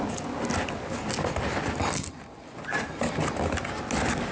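Scissors cutting along the packing tape on a cardboard box: irregular crackling and scraping strokes, with a brief pause a little over two seconds in.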